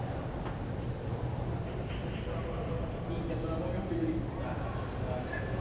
Ascolto il tuo cuore, città. I listen to your heart, city. Several chapters **SCROLL DOWN FOR ALL RECORDINGS** - Evening with voices and radio in background in the time of COVID19 Soundscape
"Evening with voices and radio in background in the time of COVID19" Soundscape
Chapter LXXVI of Ascolto il tuo cuore, città. I listen to your heart, city
Thursday May 14th 2020. Fixed position on an internal terrace at San Salvario district Turin, sixty five days after (but day eleven of Phase II) emergency disposition due to the epidemic of COVID19.
Start at 10:50 p.m. end at 11:40 p.m. duration of recording 50’00”
14 May 2020, ~23:00